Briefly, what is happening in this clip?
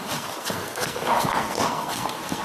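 Hoofbeats of a trotting horse on soft sand arena footing: a run of irregular dull thuds and clicks.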